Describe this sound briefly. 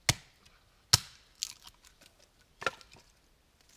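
Chopping.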